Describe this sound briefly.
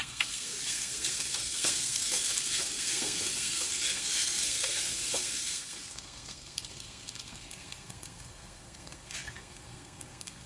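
Crushed cup-ramen noodles and rice stir-frying in a frying pan over a gas flame, sizzling, while two wooden spatulas scrape and tap against the pan.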